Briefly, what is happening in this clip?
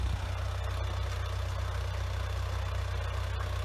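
Engine running steadily with a low, even hum.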